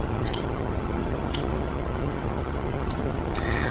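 A few sparse, sharp computer mouse clicks, about four, spaced roughly a second apart, over quiet room tone.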